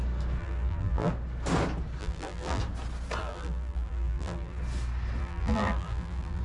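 Steady low hum of an idling engine, with cloth rustling and a few knocks and clatters as a shirt is pulled out and handled, the sharpest knock about a second in.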